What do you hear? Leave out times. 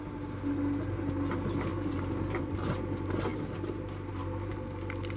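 JCB 3DX backhoe loader's diesel engine running steadily under hydraulic load as the backhoe bucket digs into a soil pile. A few sharp knocks and scrapes of the bucket and clods.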